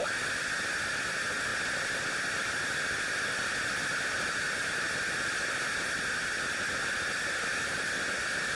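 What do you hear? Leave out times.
Loud, steady wall of hissing noise with no pitch or rhythm.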